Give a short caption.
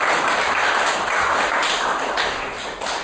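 Audience applauding.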